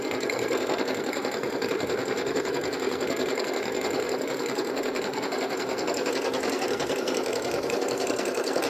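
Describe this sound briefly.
Brother PE800 embroidery machine stitching a patch, its needle and motor running at a steady pace.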